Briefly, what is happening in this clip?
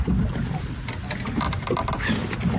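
Hooked zander splashing and thrashing at the water's surface beside the boat as it is brought in, in a series of irregular splashes.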